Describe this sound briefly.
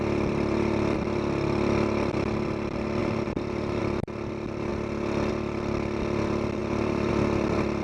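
Small outboard motor running steadily, pushing a jon boat up a river, with water rushing along the hull.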